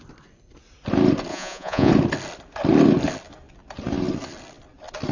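Chainsaw revved in five surges about a second apart, the fourth one weaker.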